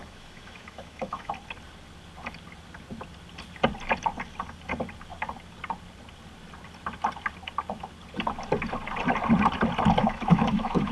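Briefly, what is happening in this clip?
Water lapping against a small inflatable fishing boat, with scattered knocks and clicks from the boat and fishing tackle being handled.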